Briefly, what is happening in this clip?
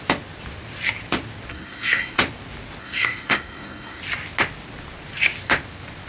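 Tarot cards being drawn one by one from a deck fanned across a table: a soft slide of card against card.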